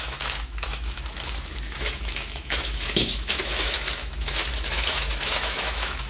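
Plastic packaging bag crinkling and rustling in irregular bursts as it is handled and pulled off a model airplane's tail parts.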